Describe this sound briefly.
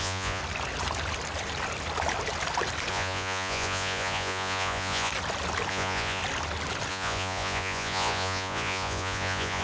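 Recorded soundscape of flowing, trickling water played over the stage sound system, steady throughout, with a low hum under it.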